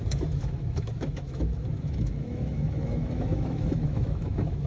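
Jeep Wrangler's engine pulling hard through mud, heard from inside the cabin as a steady low rumble. Mud and water splatter and knock against the windshield and body again and again at irregular moments.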